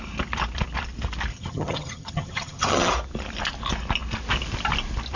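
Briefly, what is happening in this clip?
Close-miked eating of soupy spicy instant noodles.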